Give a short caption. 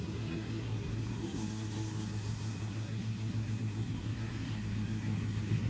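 Riding lawn mower engines running steadily while mowing grass, the drone swelling and fading as a mower passes closer and farther away.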